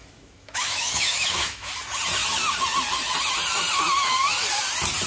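Small electric motor and gearbox of a toy RC rock crawler whining under throttle. The whine starts suddenly about half a second in, wavers up and down in pitch, dips briefly, and stops near the end.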